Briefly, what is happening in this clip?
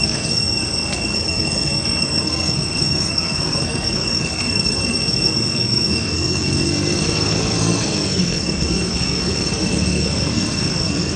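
Continuous background noise with a steady high-pitched drone of two held tones that does not change.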